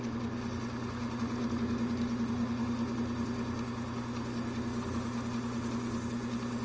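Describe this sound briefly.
Taig micro lathe running, its belt-driven electric motor giving a steady hum, while the cutting tool takes light cuts to true up a spinning wax rod.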